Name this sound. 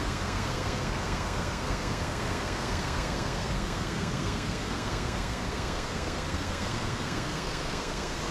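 waterfall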